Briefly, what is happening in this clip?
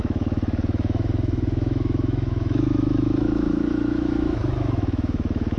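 Dirt bike engine running hard on a trail ride, its pitch stepping up and down with throttle and gear changes.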